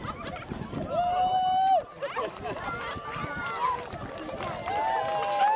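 A crowd of spectators shouting and cheering, several voices over one another, with long drawn-out high calls about half a second in and again near the end.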